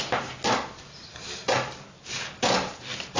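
Scissors snipping through brown pattern paper, a cut roughly every second, five or six in all.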